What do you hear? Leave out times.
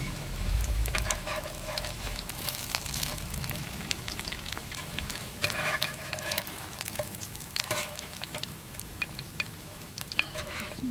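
Panko-crusted crab cakes shallow-frying in hot oil in a pan: a steady sizzle with frequent small crackling pops.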